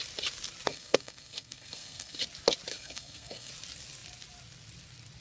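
Chopped onion, capsicum and carrot sizzling in a kadhai while a spatula stirs them, clicking and scraping against the pan. The stirring stops about three seconds in and the sizzle fades.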